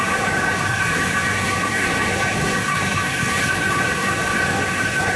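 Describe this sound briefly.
Sany SR150C rotary drilling rig running, its diesel engine rumbling under a steady, high, multi-toned hydraulic whine as the auger goes down into the bore.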